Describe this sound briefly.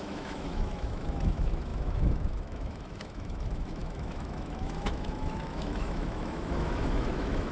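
Lyric Graffiti electric bike riding on wet pavement: a steady low rumble of wind on the microphone and tyre noise.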